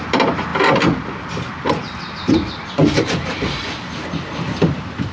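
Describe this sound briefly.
Irregular sharp metal clicks and knocks of a wrench and hands working fasteners on the 1967 Pontiac Firebird's steel rear body panel, some coming in quick clusters.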